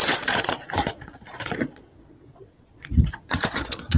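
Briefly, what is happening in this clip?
Crinkling and tearing of a plastic trading-card pack wrapper being opened by hand, in two spells with a short pause between, with small clicks of cards being handled.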